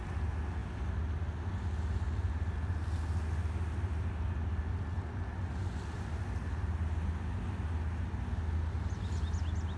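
Tugboat's diesel engine running with a steady low drone as the tug works a barge. A few short high chirps come near the end.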